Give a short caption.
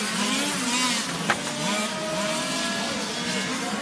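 Several 1/5-scale RC racing cars' small two-stroke petrol engines revving up and easing off as they lap the track, their pitches weaving over one another.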